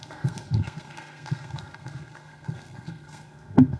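Footsteps and light knocks on a wooden stage floor, with one much louder thump near the end, over a steady low hum.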